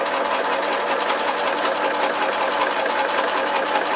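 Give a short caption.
Singer sewing machine stitching a straight seam. A few clicks come first.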